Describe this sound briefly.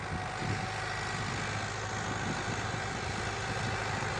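Mahindra 575 XP Plus tractor's four-cylinder diesel engine running steadily under load as it pulls a cultivator through the soil.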